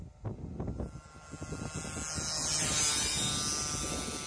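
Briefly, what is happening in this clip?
Wangye CBC 50 two-stroke engine revving as the bike rides past.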